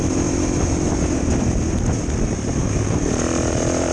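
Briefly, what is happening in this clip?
Suzuki DR400 dual-sport motorcycle's single-cylinder four-stroke engine running while riding. The revs climb and drop again several times as the throttle opens and the gears change.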